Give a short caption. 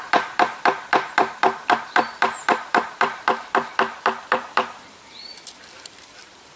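Wooden mallet striking a wood chisel, chopping tea-light recesses into a round of log.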